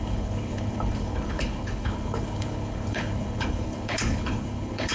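Wooden spoon stirring and scraping a thick, simmering chicken pie filling in an enamelled pan, with scattered irregular clicks and knocks, the loudest two about four and four and a half seconds in. A low steady hum runs underneath.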